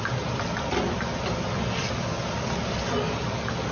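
Wooden spatula stirring and tossing shrimp in curry sauce in a pan over a gas flame, with a knock about a second in and a few light ticks, over a steady rushing background noise.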